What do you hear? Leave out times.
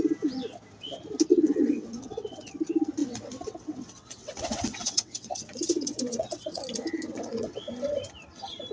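Domestic pigeons cooing over and over, with a few brief flurries of wingbeats.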